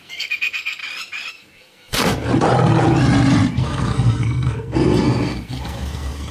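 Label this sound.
lion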